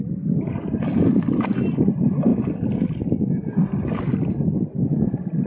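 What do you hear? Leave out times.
Water lapping and splashing in irregular surges over a steady low rumble.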